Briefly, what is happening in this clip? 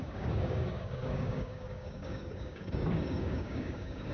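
Low steady rumble with a faint constant hum from a Lumo electric train standing at a station platform.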